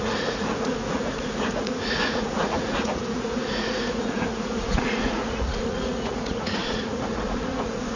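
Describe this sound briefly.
Honeybee colony humming steadily at an open hive.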